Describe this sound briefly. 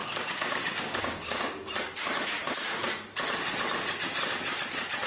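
Airsoft rifles firing in a rapid, irregular run of sharp clicks and cracks, shots overlapping with knocks throughout.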